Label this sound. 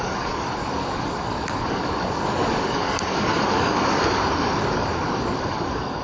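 wind and water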